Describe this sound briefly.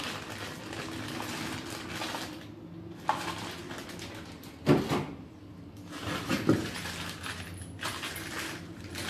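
Ceiling fan parts being unpacked from a cardboard box: plastic wrapping rustling, with scattered knocks and clinks of the plastic canopy and metal motor against the box and each other.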